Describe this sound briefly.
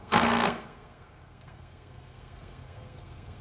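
A cordless drill driving a screw into an oak siding board.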